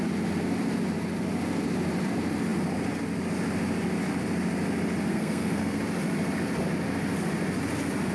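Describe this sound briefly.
Large river passenger boat's diesel engine running hard under way, a steady loud drone with the rush of the churning wake water.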